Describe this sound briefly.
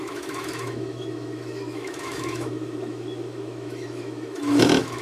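Industrial overlock (serger) sewing machine humming steadily, running in short spurts as it stitches and trims a knit fabric edge.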